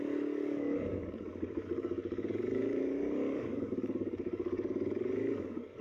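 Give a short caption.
Trail motorcycle engine running under way, close to the microphone, its revs rising and falling with the throttle.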